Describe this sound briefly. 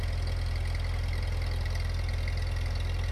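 Ford 8N tractor's four-cylinder flathead engine running at a steady idle.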